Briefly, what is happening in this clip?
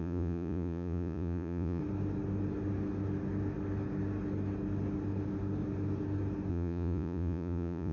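Steady low mechanical or electrical hum with several fixed tones and a regular low throb, over a faint hiss.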